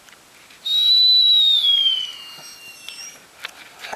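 A single high, thin tone falls slowly in pitch for about two seconds. About three and a half seconds in, the Bernese Mountain Dog puppy breaks into a sudden loud whine that falls in pitch.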